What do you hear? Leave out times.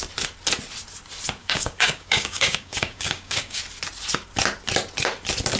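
A deck of round oracle cards being shuffled by hand.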